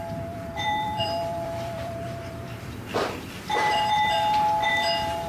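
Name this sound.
doorbell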